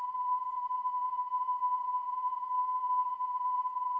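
Broadcast line-up tone: one steady, unbroken pure beep at a single pitch, the test tone played as the broadcast feed is closed down.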